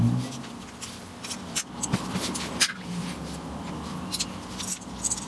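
Small metal turntable motor parts and a screwdriver being handled, with scattered light clicks and ticks. A brief louder low sound at the very start.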